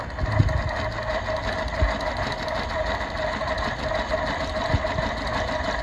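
Single-needle industrial sewing machine running steadily at speed, stitching fold-over elastic fed through a binder attachment, then stopping abruptly near the end with a thump.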